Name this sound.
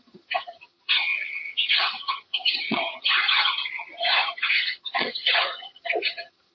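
gum wrapper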